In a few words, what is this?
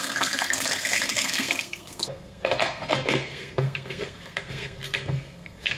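pouring water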